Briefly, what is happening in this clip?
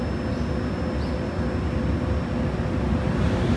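EH500 electric locomotive and its freight train.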